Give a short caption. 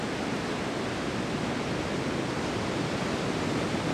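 Ocean surf breaking on a beach.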